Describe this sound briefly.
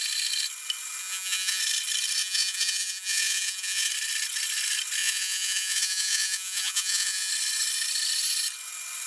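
A few faint clicks.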